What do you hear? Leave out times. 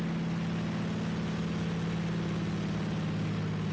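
De Havilland Canada DHC-2 Beaver floatplane's nine-cylinder Pratt & Whitney R-985 radial engine and propeller at take-off power, heard inside the cockpit as a loud, steady drone through the take-off run and lift-off from the water.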